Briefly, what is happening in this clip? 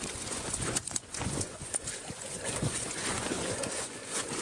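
Water splashing and sloshing, with dry branches crackling in irregular snaps, as a hooked trout is netted among dead branches in the shallows.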